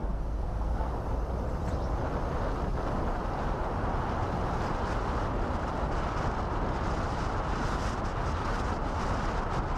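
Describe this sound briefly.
Car driving on a rough, cracked and cobbled road.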